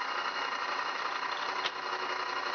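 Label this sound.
drill press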